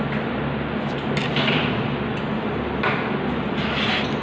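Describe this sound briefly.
Hands handling paper craft pieces and small tools on a tabletop.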